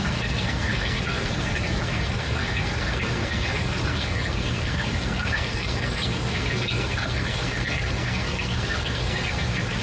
Soundscapes > Nature
Indigo extracting 10/27/2024
extracting, indigo, plants